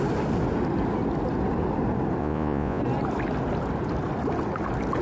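Shallow sea water sloshing steadily around a swimmer moving to leave the water, with a few light splashes near the end.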